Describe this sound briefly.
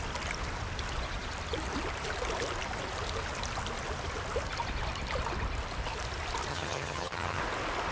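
Creek water running steadily over the streambed, with a low rumble and a few brief clicks or knocks.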